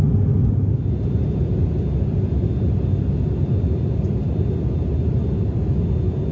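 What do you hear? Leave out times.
Cabin noise of an ATR 72-600 turboprop in flight.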